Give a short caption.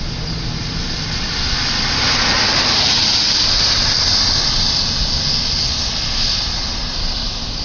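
Wind on the microphone over a steady high outdoor hiss.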